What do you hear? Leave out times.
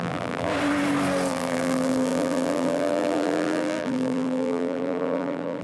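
Race car engines at full throttle on a hill climb, revving up through the gears with sharp drops in pitch at each upshift.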